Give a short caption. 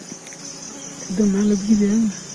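Insects trilling: a steady, rapidly pulsing high-pitched chirr that runs on without a break.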